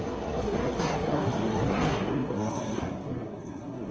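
Old Glasgow Underground train running into a tunnel station platform: a dense rumble that swells to its loudest about two seconds in and then eases off, with a thin high squeal near the end.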